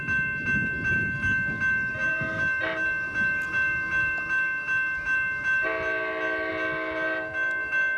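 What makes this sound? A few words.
crossing bell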